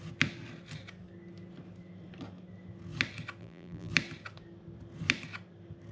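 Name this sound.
clicks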